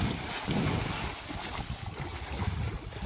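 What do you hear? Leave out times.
Water sloshing and splashing in a small concrete tank as a bather comes up from under the water and moves about, with wind buffeting the microphone.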